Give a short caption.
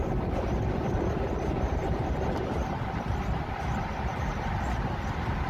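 1985 Jeep CJ7's 4.2-litre straight-six engine running at cruising speed, mixed with steady road and tyre noise, heard from inside the cabin.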